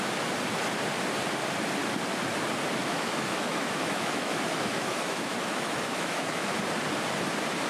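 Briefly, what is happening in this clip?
Muddy floodwater rushing in a swollen river in full spate.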